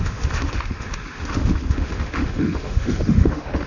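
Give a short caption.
Mountain bike descending a rough dirt trail, with tyre and ground rumble and frequent knocks and rattles from the bike as it runs over rocks and roots.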